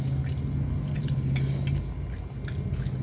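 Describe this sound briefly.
A pug crunching and chewing crisp papad pieces off a concrete floor: a scattered run of short, sharp crackly crunches over a steady low hum.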